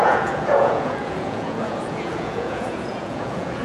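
A dog barking twice in quick succession about half a second apart near the start, over the steady chatter of a crowded hall.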